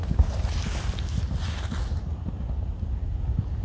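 Soft, muffled hoofbeats of a horse moving at speed on a sand track, fading as it moves away, over a steady low rumble.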